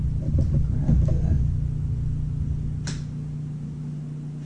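A steady low hum, with a single sharp click about three seconds in.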